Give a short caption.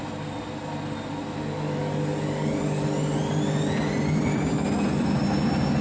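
Front-loading washing machine running with a steady motor hum as the drum turns.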